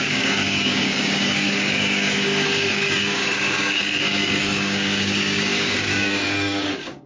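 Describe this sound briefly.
Cordless reciprocating saw running steadily, its blade cutting down the corner of a steel gun safe.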